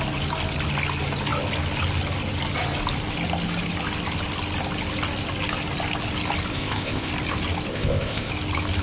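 Water trickling and splashing down the tiers of a six-tier polyresin rock-style water fountain: a steady run of small splashes as the streams fall from basin to basin, with a faint steady hum underneath.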